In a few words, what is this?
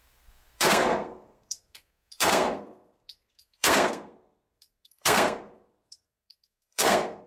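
pistol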